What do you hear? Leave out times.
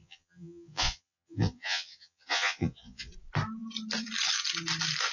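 Trading cards being handled on a counter, with a few separate clicks and taps.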